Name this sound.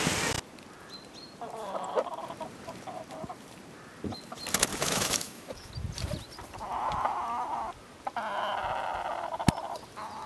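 chicken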